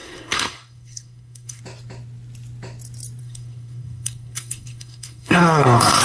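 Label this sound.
key in lock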